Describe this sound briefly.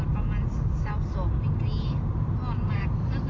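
Car cabin noise while driving at a steady speed on a country road: a continuous low rumble of engine and tyres heard from inside the car.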